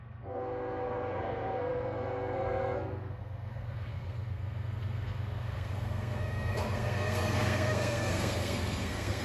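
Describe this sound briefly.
Norfolk Southern diesel freight locomotives sounding a multi-note air horn on the approach to a grade crossing.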